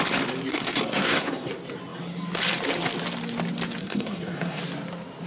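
Clear plastic bag crinkling and rustling in bursts as raw chicken is handled inside it with flour batter mix.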